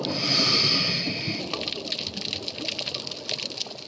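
Underwater reef ambience: a steady crackle of many small clicks, typical of snapping shrimp, with a scuba regulator hissing once as a diver breathes in, from a little before half a second in to about one and a half seconds in.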